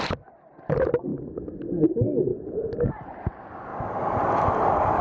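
A waterproof camera's microphone going under the water in a swimming pool. About half a second in, the sound turns muffled and dull, and warbling voices and a few knocks come through the water. From about three seconds in, a rising rush of water builds as the camera nears the surface.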